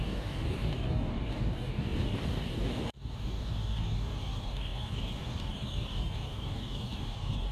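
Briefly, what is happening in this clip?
Steady noise inside a moving car in heavy rain: tyres hissing on the flooded road and rain on the car.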